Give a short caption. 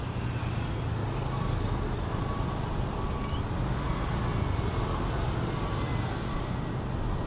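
Steady road traffic noise.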